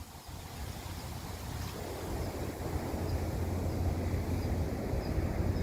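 Wind rumbling on the microphone, a steady low noise that builds gradually, with faint high chirps repeating about twice a second from about two and a half seconds in.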